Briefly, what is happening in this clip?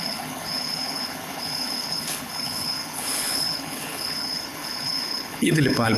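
A cricket chirping.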